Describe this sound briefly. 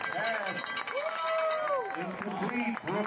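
Football spectators in the stands shouting and cheering during a play, many overlapping voices with a few long, drawn-out yells.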